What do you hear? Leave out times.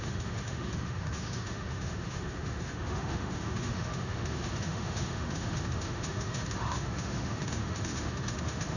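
Pressure washer's motor running with a steady hum while its spray jet washes a car.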